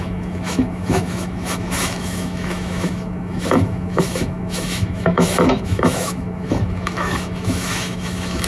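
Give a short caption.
Cloth towel rubbing and wiping a freshly sanded wooden cutting board. A few sharp wooden knocks come as the board is handled.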